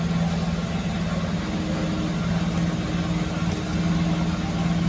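Steady low electrical hum from workbench equipment, with a constant hiss and a fainter higher hum joining about one and a half seconds in.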